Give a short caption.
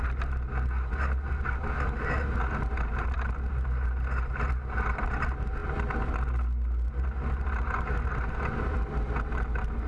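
ATV engine running steadily while riding on a dirt trail.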